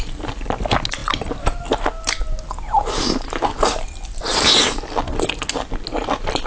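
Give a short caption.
A person biting into and chewing large pan-fried stuffed buns, a steady run of wet mouth clicks and smacks.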